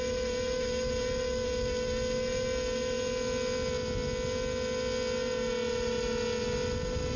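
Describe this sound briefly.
Racing quadcopter's electric motors and propellers whining steadily at a constant pitch while it hovers, heard up close from a camera mounted on the quad.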